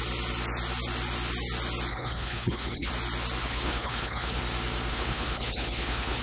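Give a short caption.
Steady hiss of static with a low electrical hum under it, unchanging throughout; no other sound stands out.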